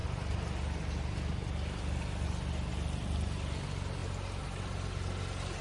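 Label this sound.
boat engine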